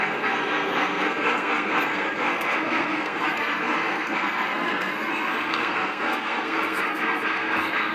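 Lionel O-gauge model trains running on the layout's three-rail track: a steady rumble of motors and wheels on the rails.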